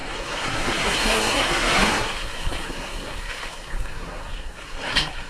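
Wind buffeting the microphone in gusts, over gentle waves lapping at the shore.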